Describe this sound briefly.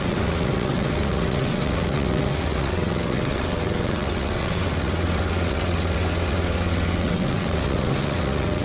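Husqvarna GT52XLSi lawn tractor's 24 hp Briggs & Stratton V-twin running with a mild surge, its speed wavering.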